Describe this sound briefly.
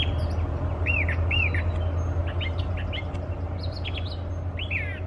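Brown thrasher singing: a run of short, quick phrases of sweeping, chirping notes, one after another with brief pauses, over a steady low hum.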